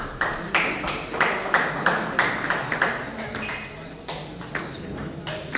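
Table tennis rally: the ball clicks off bats and table about three times a second for roughly three seconds, then a few scattered clicks follow once the rally ends.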